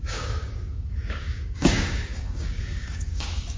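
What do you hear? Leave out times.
A man breathing hard, out of breath from exertion during a workout.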